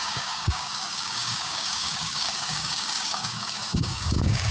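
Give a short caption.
Water poured into a cast iron pan of stuffed brinjals frying in oil, the hot oil sizzling, the hiss slowly growing louder.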